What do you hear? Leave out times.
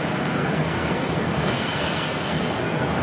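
Steady, dense running noise of rice mill machinery.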